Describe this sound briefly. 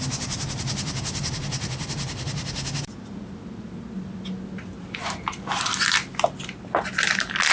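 Food-preparation sounds on the worktop.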